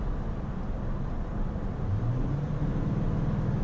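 Toyota Tundra pickup's engine and road noise heard from inside the cab, a steady low rumble. About two seconds in the engine note rises and holds higher as the truck accelerates with tow/haul mode switched on.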